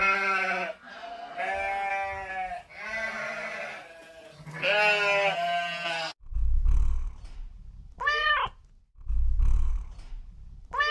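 Sheep bleating four times in long, wavering calls. About halfway through the sound changes to a cat meowing twice, short calls that rise and fall in pitch, with low rumbling noise before each meow.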